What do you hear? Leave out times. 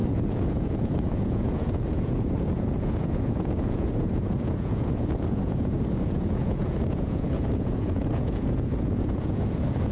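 Wind buffeting the microphone over the steady running rumble of a moving passenger train.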